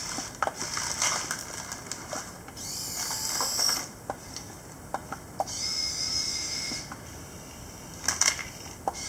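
Small electric motors and plastic gearboxes of a radio-controlled Komatsu PC1250 model excavator whining in four short spells as the boom, arm and bucket move. Between the spells come clicks and crinkles of wrapped candies being scooped and dropped, loudest in a rattle about eight seconds in.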